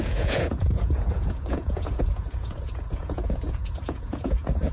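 Coal fire burning in a metal fire bowl, crackling with irregular sharp pops and clicks, with a brief hiss about half a second in.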